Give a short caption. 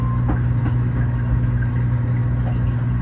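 Reef aquarium equipment running: a steady electrical pump hum under bubbling, trickling water.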